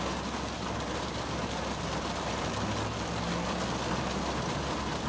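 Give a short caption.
Steady rain falling on a 2010 Kia Cerato's roof and windscreen, heard from inside the car's cabin as an even patter.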